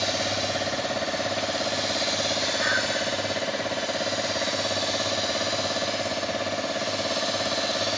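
Air compressor running steadily with a fast, even pulsing, under the constant hiss of a compressed-air paint spray gun spraying a bus's side panels.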